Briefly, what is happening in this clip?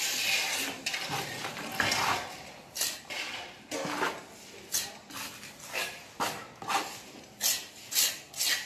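Trowel scraping and spreading wet mortar over a concrete wall to fill a conduit chase.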